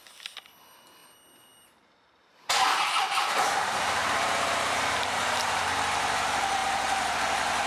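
2014 Harley-Davidson Dyna Fat Bob's Twin Cam V-twin being started: a few clicks and a faint high steady tone as the ignition is switched on. About two and a half seconds in, the engine fires with a sudden loud start and settles into a steady idle.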